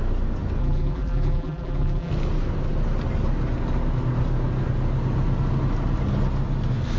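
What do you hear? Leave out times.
Cab interior of a Mercedes-Benz Actros 510 hp articulated truck on the move: the straight-six diesel running with a steady low drone under road noise.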